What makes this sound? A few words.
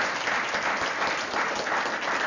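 audience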